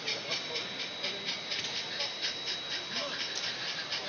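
Sound-equipped model steam locomotive chuffing steadily, about five hissing chuffs a second, over background chatter of voices.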